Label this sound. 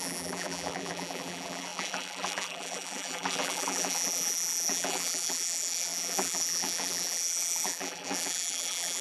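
freight train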